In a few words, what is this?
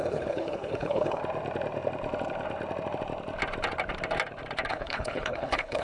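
underwater camera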